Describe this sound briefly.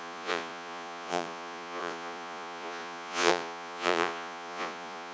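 Metal breaker panel being handled against a plywood backboard.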